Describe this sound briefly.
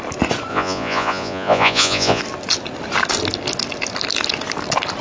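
A person eating braised pig's trotters close to a clip-on microphone: biting and chewing the skin and gristle.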